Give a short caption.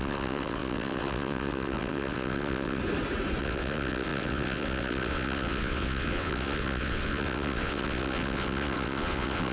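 Flowing floodwater rushing steadily and loudly.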